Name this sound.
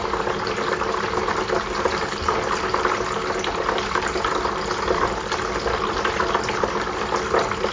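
water fountain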